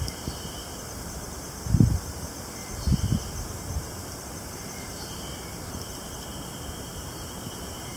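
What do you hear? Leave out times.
A chorus of Ezo spring cicadas (Terpnosia nigricosta) in the trees, calling in steady, repeated high phrases.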